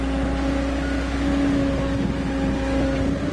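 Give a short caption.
Diesel engine of an amphibious backhoe dredger running steadily, its note swelling and easing as the hydraulic excavator arm works, with a few sharp clanks.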